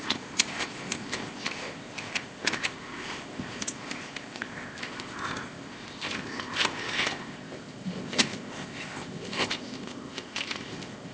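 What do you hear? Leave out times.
Paper crinkling and rustling as paper petals are handled and pressed around a paper tulip, with scattered small crackles.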